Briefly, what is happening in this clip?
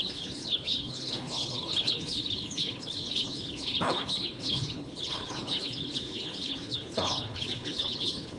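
Forest bird chorus: many birds chirping densely and without a break, high-pitched, with a few lower separate calls now and then.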